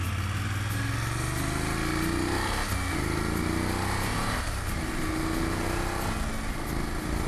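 BMW F750GS parallel-twin motorcycle engine accelerating through the gears, rising in pitch and dropping back at shifts about two and a half and four and a half seconds in, with wind noise on the bike-mounted microphone.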